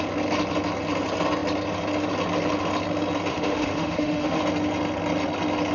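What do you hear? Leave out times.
Drill press running steadily with a diamond core bit, a held motor hum underneath.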